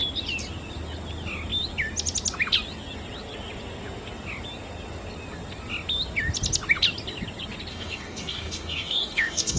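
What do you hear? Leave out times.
Nightingale singing in short separate phrases of whistled notes and rapid repeated notes.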